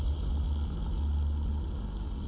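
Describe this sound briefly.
A loud, steady low rumble, with little above it.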